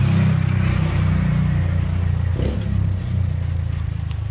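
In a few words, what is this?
vehicle engine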